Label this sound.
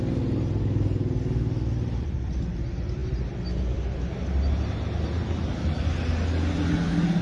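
car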